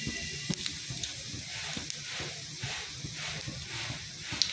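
Cumin seeds spluttering in hot mustard oil in a kadhai: a steady sizzle with a few scattered small pops, the tempering stage where the seeds are left to crackle.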